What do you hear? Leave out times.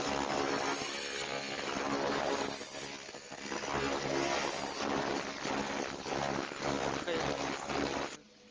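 Fiber laser cleaner ablating heavy rust from a pitted steel plate: a loud, dense crackling hiss over a steady machine hum.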